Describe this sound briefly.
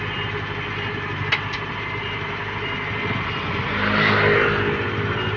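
Kubota DC-70 Pro combine harvester's diesel engine running steadily as the tracked machine crawls down aluminum ladder ramps into a rice field.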